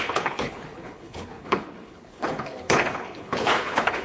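Garlando foosball table in fast play: irregular sharp clacks and knocks from the ball, the plastic figures and the rods, several in quick succession at times.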